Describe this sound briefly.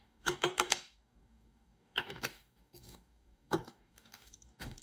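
Thick passion-fruit pulp squeezed out of a plastic bottle into a gold bathtub-shaped bowl: irregular bursts of crackling, clicking plastic and wet plops, in several short clusters.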